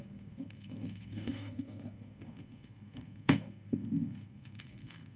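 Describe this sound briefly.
Heat-resistant tape being picked at and peeled off sublimation paper wrapped around a ceramic tile. Intermittent tearing and crinkling of tape and paper, broken by sharp clicks.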